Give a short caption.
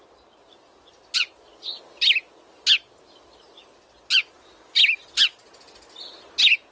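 Eurasian tree sparrows chirping.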